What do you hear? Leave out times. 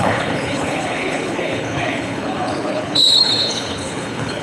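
A basketball bounces on a hardwood gym floor amid players' indistinct calls, echoing in a large hall.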